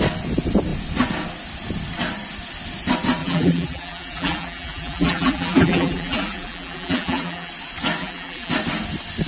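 Pt47 steam locomotive moving slowly, with a steady hiss of steam and a run of exhaust chuffs about two a second.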